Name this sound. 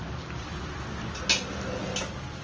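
spatula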